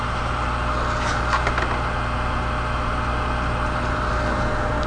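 Steady low electrical and mechanical hum with a faint higher tone and hiss, from powered-up equipment, with a few faint clicks about one and a half seconds in.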